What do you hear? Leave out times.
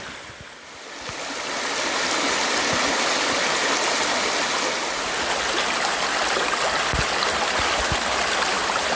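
Shallow rocky creek running over stones, a steady rush of water.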